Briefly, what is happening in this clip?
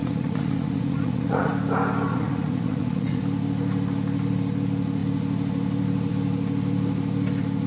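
Porsche 997 Turbo's twin-turbo flat-six with a Cargraphic aftermarket exhaust idling steadily.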